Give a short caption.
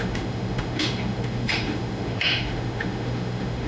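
Cooked mussel shells clicking as they are pried open and picked apart by hand.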